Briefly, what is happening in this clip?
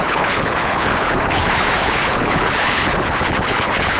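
Concert crowd screaming without a break, loud enough to overload a phone's microphone, so it comes through as a harsh, distorted, steady noise.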